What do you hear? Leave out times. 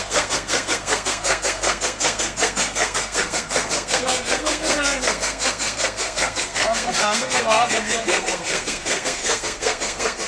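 Electric chaff cutter running, its blades chopping green fodder in a rapid, even rhythm of cuts over a steady motor hum.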